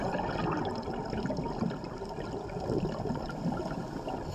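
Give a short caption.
A scuba diver breathing through a regulator underwater.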